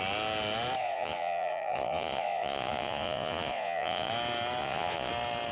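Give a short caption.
Stihl 070 two-stroke chainsaw ripping lengthwise through a squared log.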